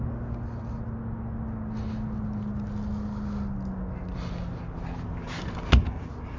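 Steady low hum of a vehicle engine running, its pitch sagging slightly about four seconds in, under light handling noise. A single sharp knock about six seconds in.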